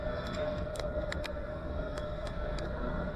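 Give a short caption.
Moving motorcycle heard from its mounted camera: a steady rumble of wind and road noise with a constant whine.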